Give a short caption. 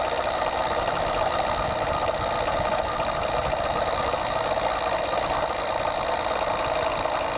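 Small kit engine of a motorized bicycle running under way, a steady buzz.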